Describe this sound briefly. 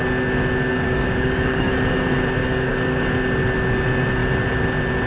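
Motors and propellers of a C-54 model airplane heard from a camera on board: a steady drone of several held tones over rushing wind.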